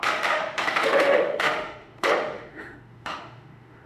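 A series of sharp knocks at uneven intervals, close together in the first second and a half, then two more standing apart and fainter.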